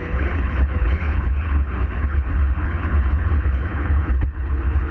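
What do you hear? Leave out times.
Onboard sound of an electric power-racing kart at speed: a motor whine that rises and falls with speed over a heavy rumble of wind and vibration, with scattered knocks.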